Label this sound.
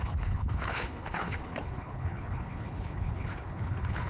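footsteps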